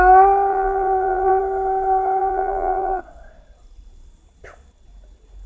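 A voice howling one long, steady 'oooo', rising in pitch as it begins and then held on a single note for about three seconds before it stops; a sharp click at the very start.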